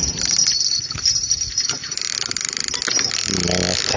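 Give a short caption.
A fishing reel ratchets in rapid clicks while a hooked sturgeon is being fought. Scattered clicks come first.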